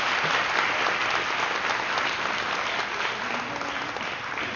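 Audience applauding, a dense patter of many hands clapping that starts suddenly and begins to die away near the end.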